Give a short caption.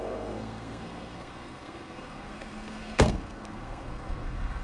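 Car door unlatching with a sharp click.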